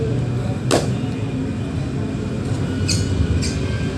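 A person doing burpees on a mat, with one sharp impact about a second in and two short hissing sounds near the end, over a steady low rumble of background noise.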